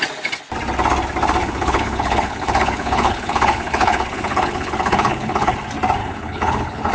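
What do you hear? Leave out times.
A tractor engine runs steadily.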